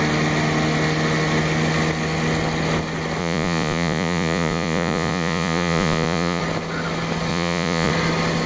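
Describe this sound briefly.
Two small boat engines racing at full throttle: a 1961 Johnson Seahorse 10 hp two-stroke outboard close by and a 23 hp Briggs & Stratton Vanguard mud motor alongside, with water rushing past the hulls.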